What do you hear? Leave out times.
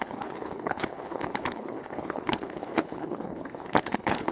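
Bicycle ride recorded from a bike-mounted camera: a steady rush of wind and road noise, broken by frequent irregular clicks and knocks as the bike and mount jolt over the pavement.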